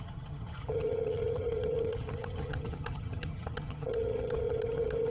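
Telephone ringback tone, as heard by the caller while the call has not yet been answered: two steady single-pitch beeps, each a little over a second long and about three seconds apart, over low background noise.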